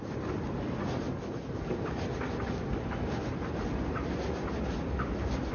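Street ambience heard while walking: a steady low rumble of wind on the microphone, with faint irregular footstep clicks.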